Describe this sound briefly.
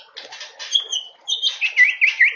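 Male white-rumped shama (murai batu) singing.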